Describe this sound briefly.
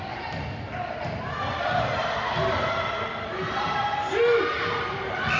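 Basketball being dribbled on a hardwood gym floor amid crowd chatter.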